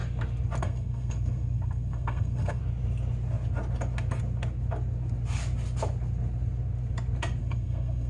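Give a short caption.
Scattered clicks and light metallic clinks of a hand wrench working a bolt on a snowmobile's oil reservoir mount, in small clusters, over a steady low hum.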